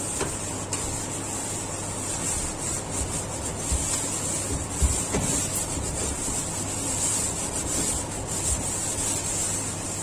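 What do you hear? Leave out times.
Cloth rubbing over a stainless steel gas stovetop in continuous wiping strokes, taking off cleaner residue.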